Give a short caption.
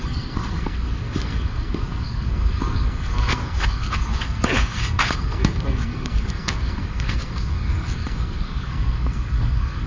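Tennis rally on a clay court.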